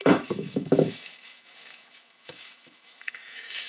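Compressed air from a hand-held blow gun drying a freshly cleaned crankshaft bearing shell: a loud, rough blast about a second long near the start, and a fainter steady hiss near the end.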